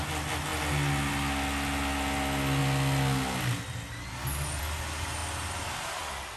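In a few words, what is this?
rotary hammer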